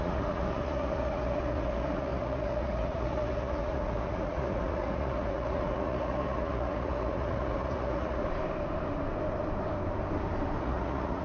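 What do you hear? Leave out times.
MTR M-train electric multiple unit running at speed through a tunnel, heard from on board: a steady, loud rumble of wheels on rail with a few humming tones held over it.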